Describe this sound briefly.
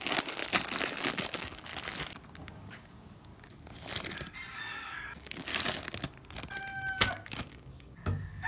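Plastic wrapper of an instant noodle packet crinkling and being torn open by hand, in several loud bursts.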